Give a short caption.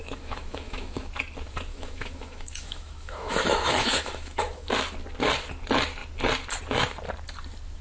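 Close-miked eating sounds of a person chewing and biting a mouthful of ramen noodles and sundae hotpot.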